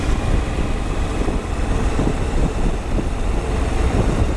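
Suzuki V-Strom 1000 V-twin motorcycle riding along at steady town speed: engine running under a constant rush of wind on the bike-mounted camera's microphone.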